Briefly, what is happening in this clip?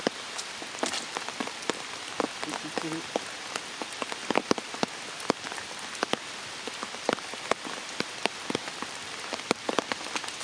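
Steady rain falling, with frequent sharp, irregular taps of raindrops landing close by.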